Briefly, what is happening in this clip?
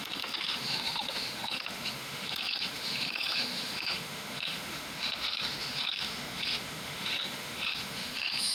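Chunks of dry multani mitti (fuller's earth) clay crunching and crumbling.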